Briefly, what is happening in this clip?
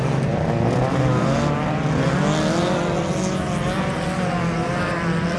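Several autocross race cars' engines running hard around a dirt track, overlapping, their pitch rising and falling as the cars accelerate and lift off.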